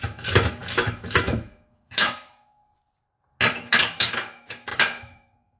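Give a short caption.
Wrench tightening the hinge nuts on an aluminum-and-steel folding loading ramp: runs of quick metal clicks and clinks as the wrench works the nut against the frame.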